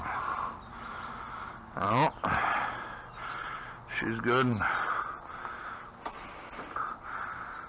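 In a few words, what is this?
lawn mower starter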